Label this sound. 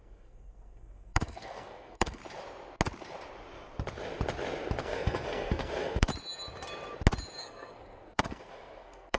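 pistol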